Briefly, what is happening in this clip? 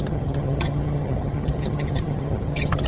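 Parked Isuzu Giga truck's diesel engine idling with a steady low rumble, heard inside the cab. Scattered light clicks of a spoon against a small cup.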